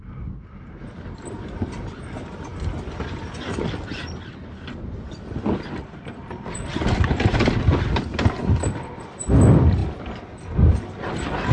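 KTM EXC 500 single-cylinder four-stroke dirt bike being ridden, the engine held low and then opened up in several short throttle bursts over the last few seconds, with scattered knocks and clicks throughout.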